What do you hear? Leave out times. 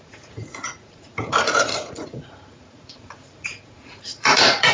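Cutlery and dishes clinking on the table.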